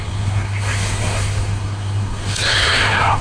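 A faint steady electrical hum with low background hiss on a live link during a pause in the talk, then a breath-like intake of air about two and a half seconds in, just before speech resumes.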